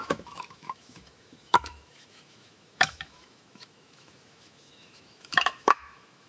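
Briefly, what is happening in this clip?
Firewood being split into kindling.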